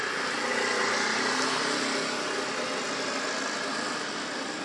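A small engine running, growing louder about a second in and then slowly fading.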